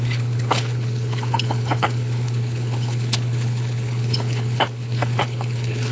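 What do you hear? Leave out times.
Chopped steak, peppers, onions and cheese sizzling on a flat griddle while a spatula chops and scrapes through the mix, with frequent sharp clicks of the blade on the griddle.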